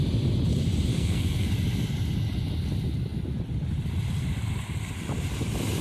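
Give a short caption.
Wind buffeting the microphone with a steady low rumble, over the wash and hiss of small sea waves breaking on a sandy beach.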